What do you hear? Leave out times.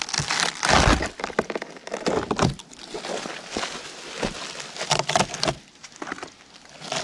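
Dry vegetation rustling and crackling as it is handled, with scattered sharp snaps and knocks.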